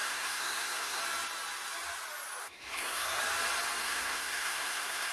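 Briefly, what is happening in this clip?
Corded electric drill running at speed, boring small pilot holes through a cabinet drawer front for pull hardware.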